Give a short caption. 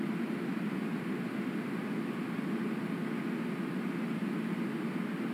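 Steady, unchanging rushing noise of river water, with no distinct events.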